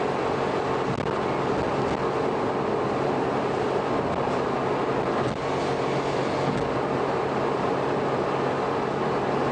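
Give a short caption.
Suzuki Every kei van with Auto Gear Shift, heard from inside the bare metal cargo area while cruising at expressway speed. Its engine and drivetrain make a steady, heavy, low hum under constant tyre and wind noise, a sound likened to the low-toned motor of an old electric train.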